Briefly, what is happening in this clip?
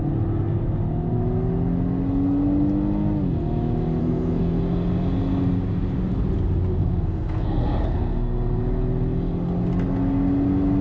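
BMW M135i F40's turbocharged four-cylinder engine, heard from inside the cabin, pulling hard with its pitch climbing steadily.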